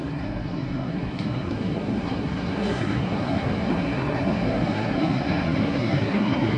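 London Underground Central line 1992 Stock train pulling out of the platform and gathering speed. Its running noise grows steadily louder.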